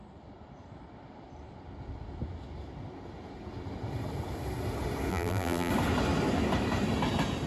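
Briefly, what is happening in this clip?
A Trenitalia Intercity passenger train passing at speed.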